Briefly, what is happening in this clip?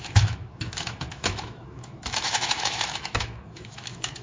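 Hard plastic clicking and knocking at irregular intervals as the boxer figures of a toy boxing-robot set are handled and fitted into the plastic base.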